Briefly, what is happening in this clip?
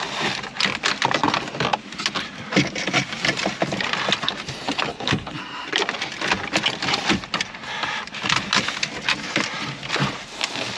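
Irregular plastic clicks, taps and knocks as a Ford F-150's center dash trim panel is handled and pressed back onto its clips.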